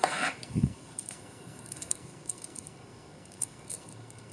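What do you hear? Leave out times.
Small metal parts and tools being handled during a diecast toy car wheel swap: scattered clinks and clatters.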